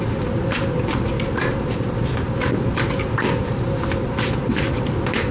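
A tarot deck being shuffled by hand: the cards give off irregular sharp clicks and snaps, the loudest about three seconds in.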